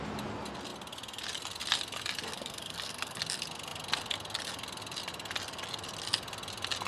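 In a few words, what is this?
vehicle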